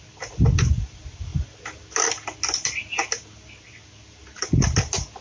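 Metal clicks and knocks of a spanner working a motorcycle's chain adjuster nut as it is tightened to draw the rear wheel back and take up chain slack. The clicks come in short clusters about half a second in and again around four and a half seconds in.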